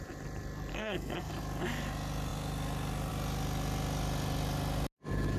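Small engine driving an air compressor, running steadily at a constant speed to feed air down a diver's breathing hose.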